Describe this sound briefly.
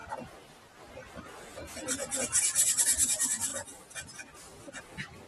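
Felt-tip marker scribbling back and forth on sketchbook paper as a drawing is filled in. It comes faint, in three bursts of quick strokes.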